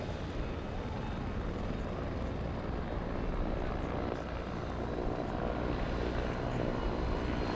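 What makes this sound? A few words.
airship engine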